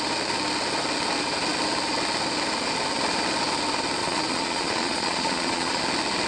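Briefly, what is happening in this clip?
DeWalt air compressor's universal (brushed) motor running flat out with a loud, steady whine, sparking heavily at the brushes on its filed, epoxy-patched commutator.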